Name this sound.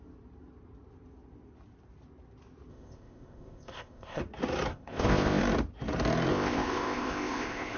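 reciprocating saw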